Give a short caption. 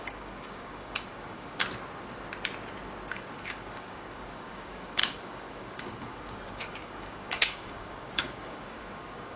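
Irregular light clicks and taps of plastic screw caps and foil induction-seal liners being handled, pressed together and set down on a tabletop, a few of them sharper than the rest, over a steady background hiss with a faint steady tone.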